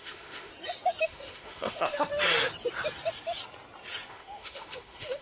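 Birds calling in short, scattered chirps. A louder, brief burst of a person's voice comes about two seconds in.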